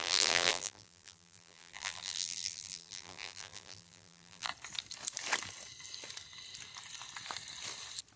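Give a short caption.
Liquid pouring and dripping in several bursts.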